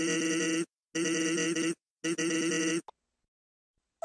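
A held, buzzy, steady-pitched sound, each lasting just under a second, repeated three times with short gaps between.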